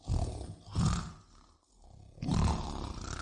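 Tiger snarling: two short snarls, then a longer, drawn-out snarl.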